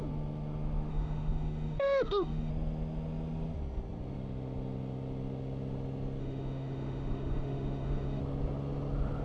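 Onboard sound of a Yamaha Tracer 9 GT's 890 cc inline-three engine running steadily on the move, with a step down in pitch about three and a half seconds in, then steady again. A short voice sound comes about one and a half seconds in.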